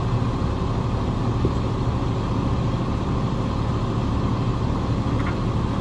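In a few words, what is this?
crane engine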